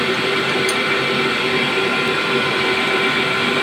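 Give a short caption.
Steady drone of nearby running machinery, with a hum that wavers regularly in level.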